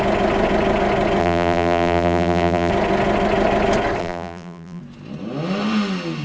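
Air-cooled flat-four engine of a 1964 VW Beetle idling steadily, which stops abruptly a little over three and a half seconds in. Afterwards only faint tones rise and fall.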